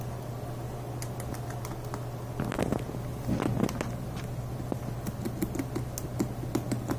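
Rabbit gnawing on an applewood stick: a run of small, crisp crunching clicks at a few per second, with a few louder knocks about two and a half to three and a half seconds in.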